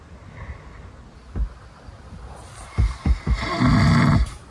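A man snoring in his sleep: one deep, rough snore near the end, after a few faint soft knocks.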